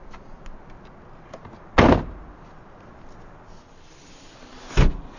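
Two solid car-body thunks about three seconds apart, the first the louder: a 2019 Honda Clarity's trunk lid being shut, then a rear door unlatching and swinging open, with a few small clicks after it.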